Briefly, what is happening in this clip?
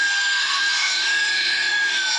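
Milwaukee M12 Fuel cut-off tool with a diamond blade cutting into a tile: a steady high-pitched whine of the motor and blade grinding through the tile, its pitch wavering slightly as the load changes.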